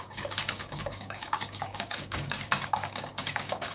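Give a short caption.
Wire coil whisk beating eggs and oil in a glass bowl.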